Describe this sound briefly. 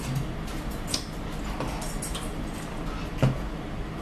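Metal cutlery clinking and scraping against dishes as two people eat salad: scattered light clicks and ticks.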